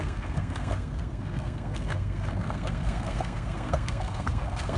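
Light, irregular splashing of a young child swimming across a pool, her arms and kicking feet breaking the surface, over a steady low rumble.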